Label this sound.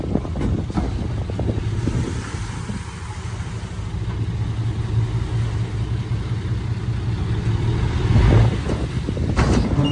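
earthmoving machine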